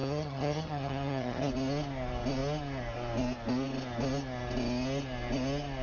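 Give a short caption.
Kawasaki KX100 two-stroke single-cylinder dirt bike engine revving up and down over and over as the throttle is worked to hold a wheelie.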